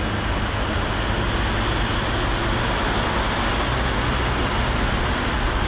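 Steady rushing noise with a low rumble and no distinct events: open-air station platform ambience with wind on the microphone.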